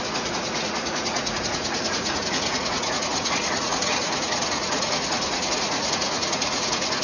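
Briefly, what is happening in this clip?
Automatic chain-link fence weaving machine running at about 700 RPM, a dense steady mechanical clatter as it twists galvanized wire into mesh.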